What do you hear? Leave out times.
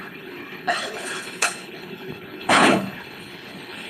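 Metal pans and utensils clattering on a gas stove.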